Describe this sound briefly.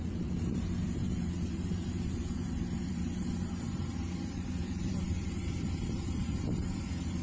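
Kubota KAR97 combine harvester's diesel engine and machinery running with a steady hum while harvesting.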